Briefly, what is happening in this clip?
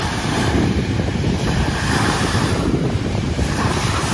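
Small waves breaking and washing up a gravel beach, with wind buffeting the microphone in a low, fluttering rumble.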